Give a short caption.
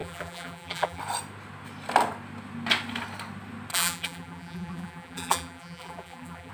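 Banten knife blade slicing through a hand-held sheet of paper in a sharpness test: a run of short, sharp cutting and paper-rustling sounds at uneven intervals. A steady low hum runs underneath.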